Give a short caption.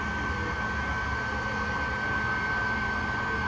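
Steady machine noise: a low rumble under a constant high-pitched whine, unchanging throughout.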